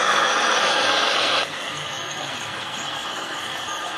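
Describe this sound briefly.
Radio-controlled MAN tipper truck model driving, with a loud, steady high whine from its drive.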